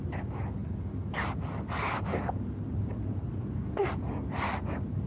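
Short breathy gasps and breaths from a person, several in a row, with the loudest about four seconds in. They come from an advertisement's soundtrack played back through a video call.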